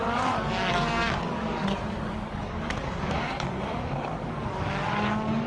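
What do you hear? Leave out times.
Rallycross cars' engines revving hard and dropping between gear changes as they race around the circuit, with several sharp pops scattered through.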